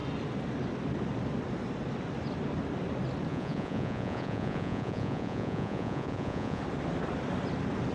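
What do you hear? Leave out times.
Alstom Citadis 302 trams running through a tram stop: steady rolling and running noise.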